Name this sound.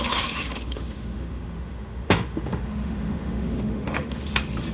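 pouring water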